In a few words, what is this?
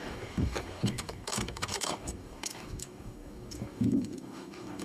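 kayak paddle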